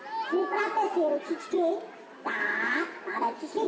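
High-pitched voices speaking and calling out in short phrases, from a children's entertainer and his young audience.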